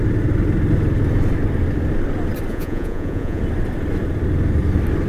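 City road traffic, cars and motorcycles going by, heard as a steady low rumble.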